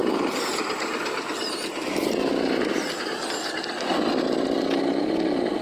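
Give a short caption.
SENSE Innovations ESS-One+ engine sound module on an Axial SCX10 RC crawler, playing a simulated engine through its speaker.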